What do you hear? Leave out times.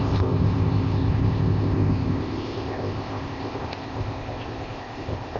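Diesel engine of a Pak-Mor rear-loader garbage truck running steadily.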